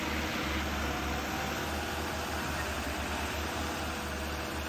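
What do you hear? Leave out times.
Two diesel tractors, a Massey Ferguson 385 and a red Russian-built tractor, running hard under full load as they pull against each other, with a steady heavy engine drone. A rear tyre spins in the dirt under the strain.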